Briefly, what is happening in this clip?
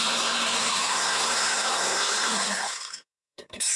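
Three power-tool passages separated by brief breaks.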